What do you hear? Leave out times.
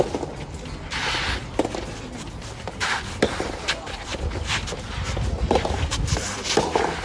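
Soft tennis rally.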